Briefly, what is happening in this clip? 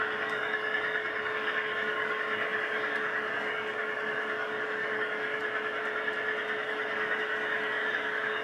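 Model diesel locomotive's DCC sound decoder playing a steady diesel engine running sound through the model's small speaker, with a constant droning tone.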